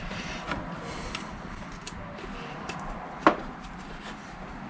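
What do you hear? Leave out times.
Light scattered clicks and clinks of hands and a hand tool tightening the clamp that holds the new carburettor on the scooter's inlet.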